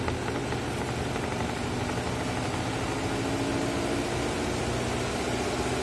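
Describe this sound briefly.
Twin-tub washing machine's spin-dryer basket spinning four wet bath towels. Its motor whine rises slowly in pitch as the basket keeps speeding up, over a steady low hum.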